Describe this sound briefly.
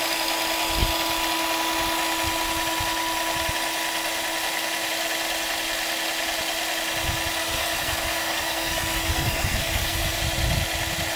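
Small motor of a scratchbuilt G-scale rotary snowplow spinning its 5-inch metal blade at high speed, a steady drill-like whine, as snow is fed into it by hand and thrown out.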